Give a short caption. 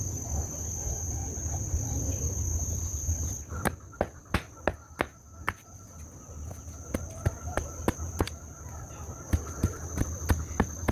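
Insects droning in one steady high tone, over a low outdoor rumble.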